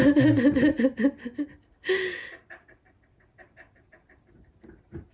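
Border Collie grumbling at her owner in a play-demanding protest: a wavering, pulsing growl-moan lasting about two seconds, then a short huff about one and a half seconds in, followed by soft panting.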